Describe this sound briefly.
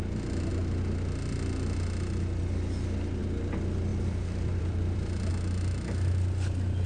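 Steady low rumble of a vehicle's engine, heard from inside the vehicle.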